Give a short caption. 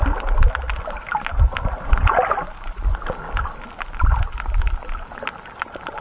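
Muffled underwater water noise heard through a camera's waterproof housing, with irregular low surges and thuds from the snorkeler moving through the water.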